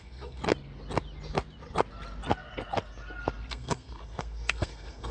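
Close-up chewing of crunchy raw Thai round eggplant and papaya salad: short, crisp crunches about two a second, over a faint low hum.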